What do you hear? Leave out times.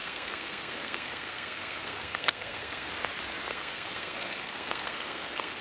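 Steady rain falling on the leaves and undergrowth of a woodland, a constant hiss with scattered sharp taps.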